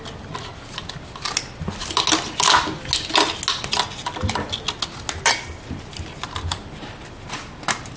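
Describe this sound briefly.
Irregular plastic clicks and clatter of a Toyota 2ZR engine's fuel-injector wiring harness being handled and its connectors pushed back onto the injectors.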